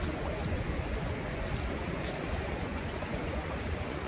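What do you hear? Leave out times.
Steady rushing of churning tailwater below a dam, with wind rumbling on the microphone.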